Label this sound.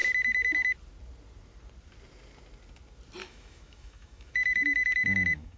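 telephone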